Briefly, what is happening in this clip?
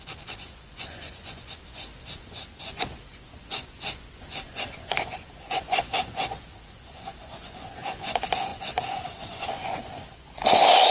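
Pencil scratching on paper in many short strokes as lines are drawn.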